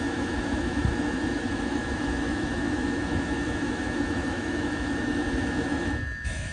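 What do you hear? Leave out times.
A parked 209 series electric train idling with its pantograph up: a steady whine and fan-like rush from its onboard electrical and cooling equipment.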